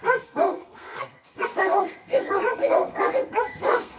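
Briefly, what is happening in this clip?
Several large guard dogs, Central Asian Shepherds (Alabai) and a Tibetan mastiff, barking hard and overlapping at a person by their kennel fence.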